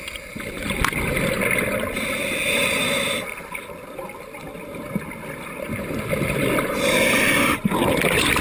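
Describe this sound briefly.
Scuba regulator exhalations heard underwater.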